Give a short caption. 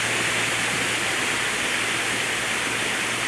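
Steady, even rushing noise with a faint low hum underneath. No bird call is heard.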